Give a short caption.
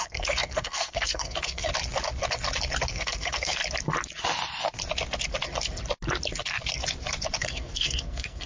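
Close-miked wet chewing and slurping of noodles: a dense, continuous run of mouth clicks and smacks.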